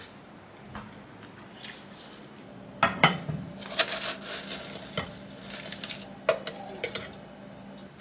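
A fork clinking and scraping against a glass jar as salad greens and mushrooms are shaken out onto a ceramic plate, with rustling of the leaves. Two sharp clinks come about three seconds in, then scattered clicks and rustling.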